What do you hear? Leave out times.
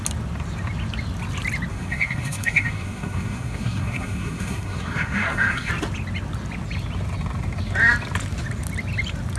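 Magpie ducklings giving short, high peeping calls in scattered runs, with a few louder calls, while they paddle and dabble in a tub of water.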